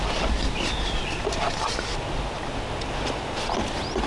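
Scattered short bird chirps, a few quick rising and falling notes, over a faint low background rumble.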